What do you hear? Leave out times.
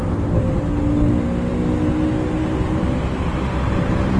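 Road traffic on a wide city road.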